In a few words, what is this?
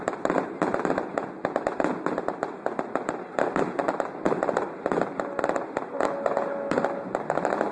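fireworks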